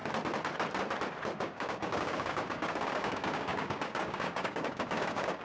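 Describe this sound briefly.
Traca, a long chain of firecrackers lighting the falla for its burning, going off in a rapid, dense rattle of bangs.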